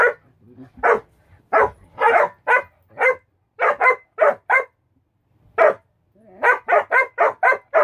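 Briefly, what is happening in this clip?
German shorthaired pointers barking at each other in quick runs of short barks.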